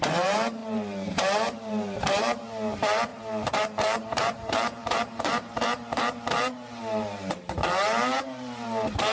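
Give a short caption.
Mazda RX-8 twin-rotor rotary engine being revved while parked.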